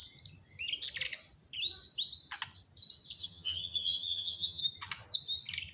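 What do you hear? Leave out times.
Mugimaki flycatcher singing non-stop: a fast, rambling string of high chirps and twitters with hardly a pause. A steady faint high tone runs underneath.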